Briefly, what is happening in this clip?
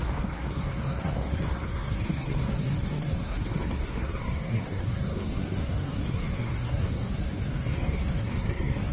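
Night insect chorus: crickets and other insects trilling steadily at high pitch, one of them calling in a fast, even pulse. A low, steady rumble runs underneath.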